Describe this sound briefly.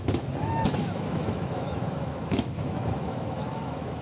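Fireworks display.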